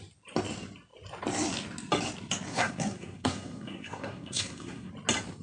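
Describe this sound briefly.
A wooden spatula scraping and knocking against a metal wok as fried instant noodles are scooped up, with slurping and chewing of the noodles between the irregular clicks.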